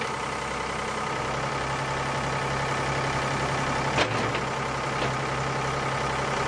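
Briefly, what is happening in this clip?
Ford backhoe's diesel engine running steadily, its pitch and load shifting slightly as the arms work.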